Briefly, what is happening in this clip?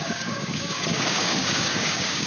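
Muffled rumbling and water sloshing heard from inside an inflatable water-walking ball as it rolls on a pool.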